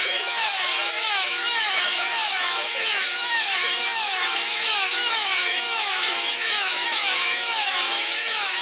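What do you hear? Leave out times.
Several F2C team-racing control-line model aircraft, each with a small 2.5 cc diesel engine, running at full speed as they lap the circle together.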